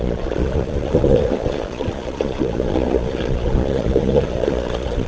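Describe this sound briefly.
Paddles dipping and splashing as a crew paddles an inflatable raft forward on a river, with wind rumbling on the microphone.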